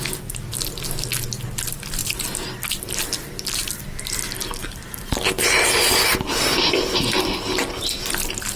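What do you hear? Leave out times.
Fingers mixing rice with oily fish curry and crisp fried onions on a plate, close to the microphone. It is a run of wet squishing and small sticky clicks, with chewing between.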